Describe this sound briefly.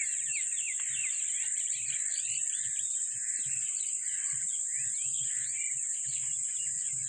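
Rose-ringed parakeets chirping and chattering: a dense, continuous run of short, overlapping high calls. Underneath is a steady high-pitched hiss.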